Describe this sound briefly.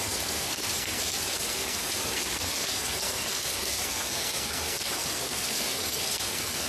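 Steady rain falling onto a wet yard with puddles, a continuous patter sprinkled with the small taps of single drops.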